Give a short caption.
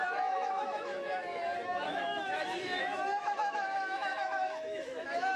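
Several women wailing and crying in mourning, their voices overlapping in long, drawn-out, wavering cries.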